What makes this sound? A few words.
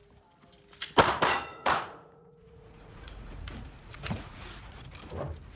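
handgun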